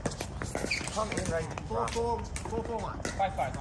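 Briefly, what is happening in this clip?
Pickleball rallies.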